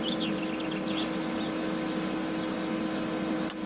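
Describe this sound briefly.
Wire-feed (MIG) welder running three welds on car-body sheet metal: three bursts of arc crackle.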